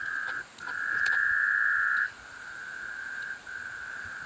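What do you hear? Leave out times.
Frogs calling in a continuous night chorus.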